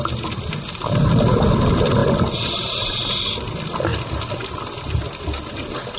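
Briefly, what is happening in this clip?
Scuba diver's breathing heard underwater.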